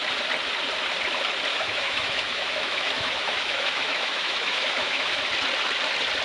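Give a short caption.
A small rocky stream splashing over boulders in little cascades, a steady rush of water.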